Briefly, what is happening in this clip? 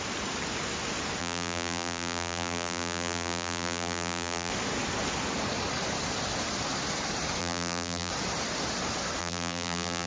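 Steady rush and splash of water pouring down a concrete slide chute and cascading over stone-wall waterfalls into a pool.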